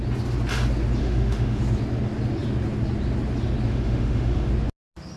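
City bus engine running at the depot: a steady low rumble that cuts off suddenly about four and a half seconds in.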